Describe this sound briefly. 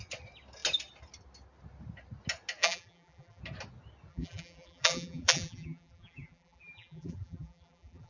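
Scattered metallic clanks and knocks from work at a tire-type well pipe puller.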